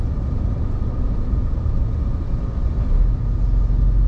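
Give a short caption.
Heavy truck's diesel engine and road noise heard from inside the cab while driving, a continuous low rumble.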